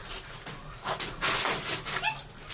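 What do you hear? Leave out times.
Potato chips being crunched and their foil packets crinkling, in irregular sharp crackles.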